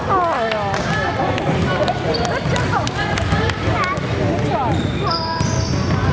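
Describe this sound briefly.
A basketball bouncing on a hardwood gym floor during a youth game, with scattered knocks and many short pitched squeaks and calls from the players. It echoes in the large hall.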